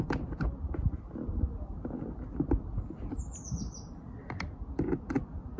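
Light, irregular clicks and taps of small screws and a screwdriver against the plastic housing of a backpack sprayer as the pump's mounting screws are put in. A short, falling bird chirp comes about three seconds in.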